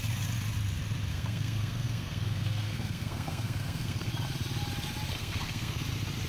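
Toyota Fortuner SUV and motorcycles running at low speed on a dirt track: a steady, low engine rumble as the SUV passes close by.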